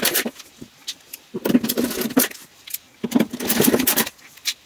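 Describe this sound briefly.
Hand screwdriver driving screws into a metal airsoft gearbox shell.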